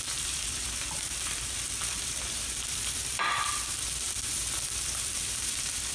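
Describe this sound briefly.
Skirt steak sizzling on a hot stainless-steel Cook-N-Dine teppanyaki griddle.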